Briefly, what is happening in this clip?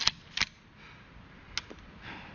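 Metal clicks of a CZ 1012 12-gauge autoloading shotgun's action being worked by hand: a quick cluster of clicks.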